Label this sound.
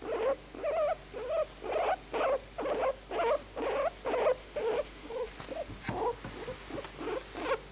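guinea pig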